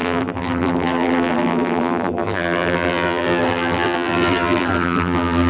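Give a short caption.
Sukhoi Su-29 aerobatic plane's nine-cylinder radial engine and propeller in flight, the drone rising and falling in pitch as the plane manoeuvres.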